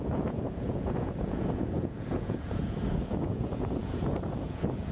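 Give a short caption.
Wind buffeting the microphone on an open ship's deck at sea, a loud steady rush with several stronger gusts, over the sound of the water and the ship under way.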